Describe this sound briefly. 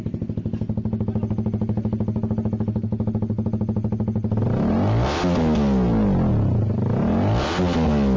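A KTM Duke 390's single-cylinder engine running loud through an aftermarket VMAX Racing full-system exhaust. It idles with a steady pulsing beat.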